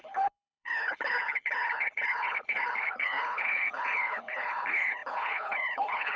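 White-breasted waterhen giving its territorial calls: a dense run of rapidly repeated calls that cut out briefly about half a second in, then start again.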